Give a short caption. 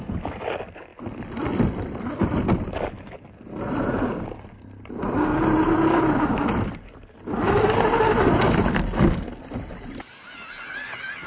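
Radio-controlled rock crawler truck's electric motor and drivetrain whining in throttle bursts, the pitch rising and falling within each burst, while its tyres grind and crunch over loose rocks.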